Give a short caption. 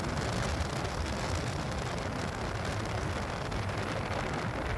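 Motorcycle engine running while riding an unpaved gravel track, with wind and tyre noise over the microphone.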